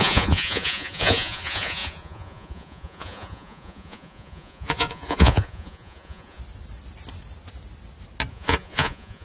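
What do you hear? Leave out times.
Handling noise as a caught bass is unhooked by hand.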